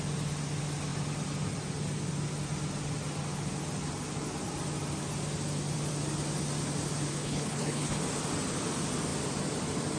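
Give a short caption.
Fortified rice production line machinery running.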